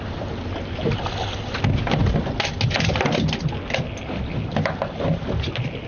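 Wind buffeting the microphone over waves slapping against a boat's hull, with many short, sharp slaps and knocks scattered through it.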